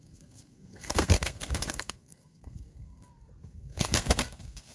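A domestic pigeon flapping its wings hard while tied by a string to a stick trap: three bursts of rapid wing beats, the first about half a second in and lasting about a second, then two shorter ones around three and a half and four and a half seconds in.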